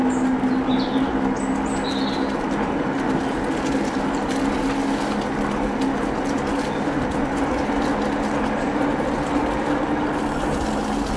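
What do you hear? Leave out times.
Steady rushing noise of a bicycle being ridden along a path, tyre and wind noise on a handlebar or body-mounted camera, with a low steady hum.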